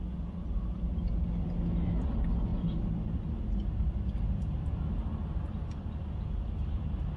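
Steady low rumble inside a car's cabin with a faint hum, and a few faint soft clicks of someone chewing.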